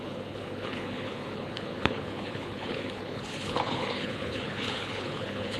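Steel ladle stirring and scraping rice in a metal cooking pan, with a sharp clink of the ladle against the pan a little over one and a half seconds in and a smaller knock about three and a half seconds in, over a steady rushing background.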